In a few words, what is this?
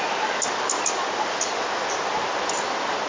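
outdoor ambience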